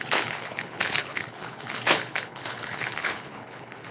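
Clear plastic poly bags holding folded polo T-shirts crinkling as the packets are handled and set down on a table, in several short rustles.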